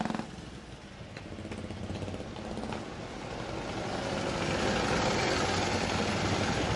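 Vintage motorcycle engines running as the bikes ride past one after another. One passing engine drops away about half a second in, then another grows steadily louder as it approaches over the next few seconds.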